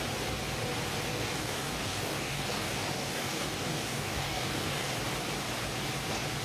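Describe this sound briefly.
Steady machinery noise of a shipboard fish-processing line, with conveyors and processing machines running as a constant hiss and hum and a faint steady tone.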